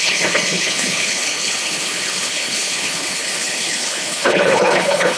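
Electric reach truck's hydraulics hissing steadily as the loaded pallet on its forks is lowered, starting abruptly. A louder clatter of the truck and its load comes about four and a half seconds in.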